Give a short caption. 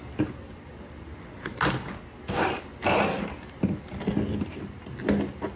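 Irregular clicks, taps and rustles as a boxed set of hydraulic disc brakes is unpacked: cardboard box flaps and plastic parts bags handled, and levers and hoses set down on a table.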